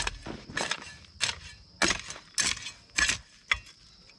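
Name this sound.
knocking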